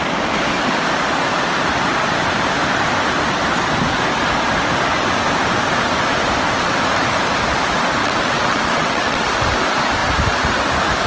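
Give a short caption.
Steady rush of a river's white-water rapids pouring over rocks and a low dam spillway, with an uneven low rumble beneath.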